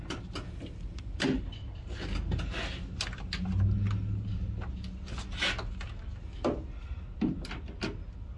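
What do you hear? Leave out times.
Scattered clicks, knocks and rattles of jumper cable clamps and engine-bay parts being handled while a jumper is hooked to a dead car battery, over a low steady hum.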